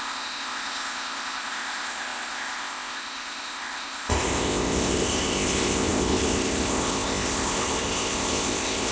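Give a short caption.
Small gasoline engine on a homemade bandsaw mill running with a steady hum.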